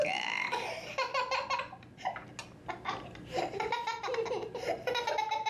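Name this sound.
burp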